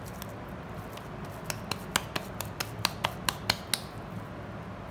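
Oiled hands patting a moist minced-beef shami kabab patty between the palms: a quick run of about a dozen sharp pats, some five a second, starting about two seconds in, over a faint steady low hum.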